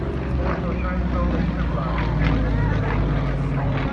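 Aerobatic plane's engine drone overhead, a steady low hum, with people talking over it.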